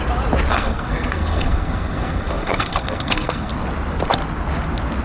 Innsbruck, Waltherpark am Inn Österreich - Frühling am Inn
walther, park, vogel, weide, schritte am inn, wasser, wellen, leute an promenade, lachen, waltherpark, vogelweide, fm vogel, bird lab mapping waltherpark realities experiment III, soundscapes, wiese, parkfeelin, tyrol, austria, anpruggen, st.